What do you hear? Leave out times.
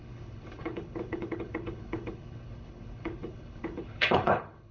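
Frigidaire oven's keypad being pressed: a short beep as Bake is pressed.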